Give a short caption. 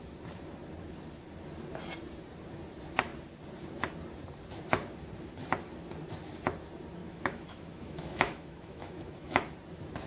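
Kitchen knife slicing a red onion on a plastic cutting board.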